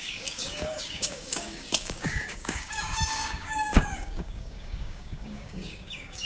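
A rooster crowing once, about two and a half seconds in, one held call lasting about a second and a half, over small birds chirping. A sharp knock sounds in the middle of the crow.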